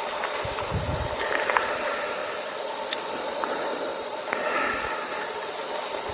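An insect trilling continuously at one steady high pitch, a cricket-like buzz, with a few faint ticks.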